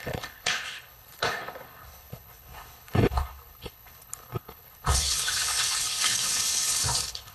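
A few sharp clicks as a spice jar is capped and set down on the counter, then a kitchen tap runs into the sink for about two seconds.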